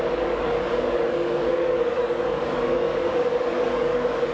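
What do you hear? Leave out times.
Class 91 electric locomotive running at the platform: a steady hum with several held tones, the strongest mid-pitched, over an even rushing noise.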